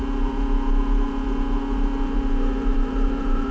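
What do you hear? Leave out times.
Steady electrical hum made of several held tones, some wavering slowly in pitch, over an uneven low rumble.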